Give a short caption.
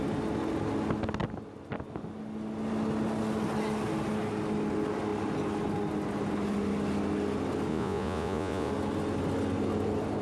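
Engine and road noise heard from inside an open-sided 4x4 jeep driving on a paved road: a steady hum whose pitch drifts slowly as the speed changes.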